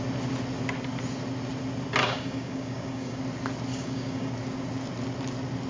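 Steady low room hum, with a few light knocks and one short scrape about one and a half seconds in.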